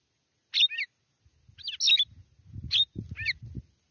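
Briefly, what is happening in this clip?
Javan myna (jalak kebo) calling.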